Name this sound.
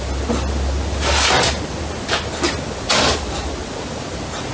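filler spreader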